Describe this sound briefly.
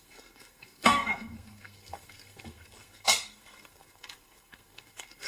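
Eating noises at a table close to the microphone: chewing with a few sharp clicks and clinks of cutlery on dishes.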